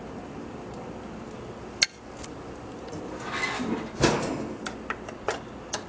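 Stainless-steel gas grill lid swung shut: a short scrape as it comes down, then a heavy clanking thump about four seconds in, followed by several small clicks and taps. A single sharp click comes about two seconds in, before the lid moves.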